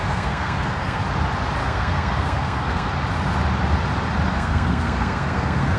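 Steady outdoor background noise with a low rumble of distant traffic.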